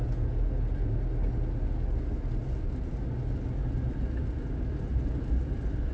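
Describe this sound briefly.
Isuzu Panther's engine running steadily with low road rumble, heard inside the car's cabin while it moves slowly in heavy traffic.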